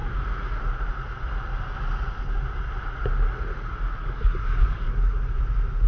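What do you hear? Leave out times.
Airflow buffeting the camera's microphone on a paraglider in flight.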